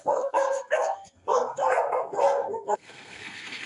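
Dog barking rapidly and repeatedly in quick bursts. About three seconds in, the barking stops and a quieter, even hissing noise follows.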